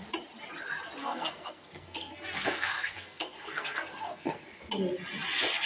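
A metal spatula stirring thick, wet chicken curry gravy in a metal kadai, with squelching sweeps about every three seconds and sharp clicks of the spatula against the pan. The chicken is being gently fried down (kosha) in its masala.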